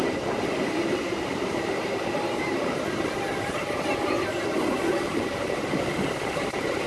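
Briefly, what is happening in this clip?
Passenger train running, heard from an open carriage door: a steady rumble of wheels on the rails.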